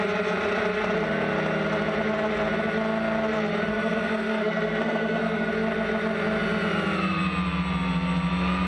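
DJI Phantom quadcopter's motors and propellers whining steadily, heard from the GoPro mounted on the drone. Its several pitches shift together about seven seconds in as the motor speeds change.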